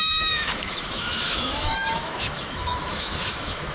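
Sheep bleating: one high, clear bleat about a second long at the start, followed by fainter, shorter bleats from the flock and a few soft knocks.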